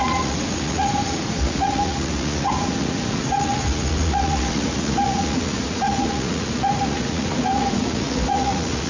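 A bird calling: one short hooting note repeated evenly, about every two-thirds of a second. A brief higher squeak sounds right at the start.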